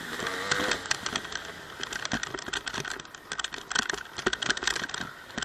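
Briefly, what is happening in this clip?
Honda CR250 two-stroke dirt bike engine being ridden hard, revving up and dropping back again and again, with rattling and clatter over it.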